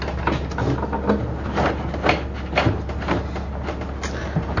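Irregular rustles, scrapes and light knocks of hands feeding electrical wire through the wooden wall studs, at scattered moments.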